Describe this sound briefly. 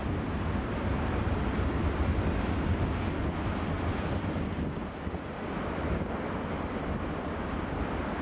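Storm surf breaking and churning over rocks, a steady wash of noise, with strong wind buffeting the microphone.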